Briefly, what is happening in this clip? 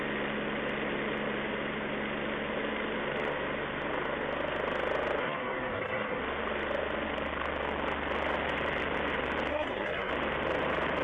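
Rescue helicopter lifting off.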